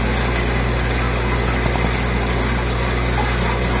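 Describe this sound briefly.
Aquarium filtration running steadily: a low pump hum with a constant rush of bubbling water.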